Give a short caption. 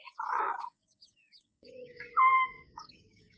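American white ibis calling.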